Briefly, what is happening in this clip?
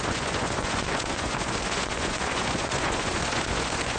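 Steady hiss with scattered crackles and pops, the noise of an old film transfer with no other sound on it.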